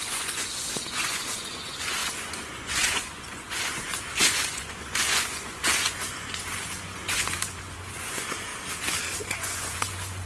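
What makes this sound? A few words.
footsteps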